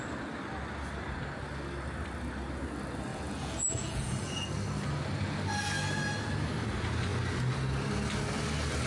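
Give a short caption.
Street traffic.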